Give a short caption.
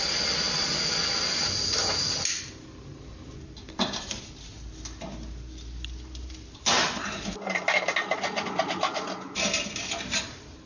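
Hand tools scraping, tapping and rubbing against the rusty steel parts of a Nylint Traveloader toy truck.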